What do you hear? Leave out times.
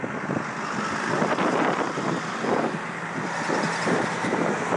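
Road traffic passing close by.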